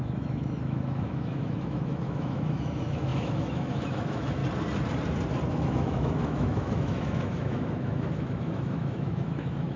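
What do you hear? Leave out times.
A motor vehicle engine running with a steady low hum.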